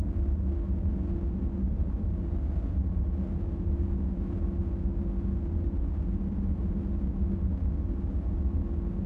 drone record in city and processed